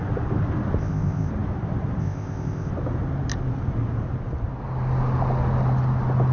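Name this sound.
engine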